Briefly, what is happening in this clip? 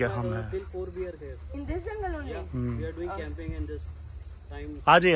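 Steady high-pitched drone of an insect chorus in the forest.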